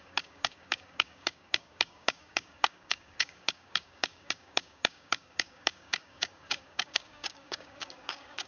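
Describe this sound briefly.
Wooden pestle pounding chilies, shallots and salt in a stone mortar.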